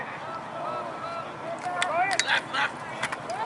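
Distant voices calling and shouting across an outdoor lacrosse field, with a few sharp clacks about two to three seconds in.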